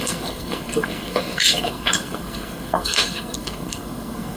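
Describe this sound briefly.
Scattered sharp clicks and taps of metal tongs against a metal sierra cup, with chewing sounds in between.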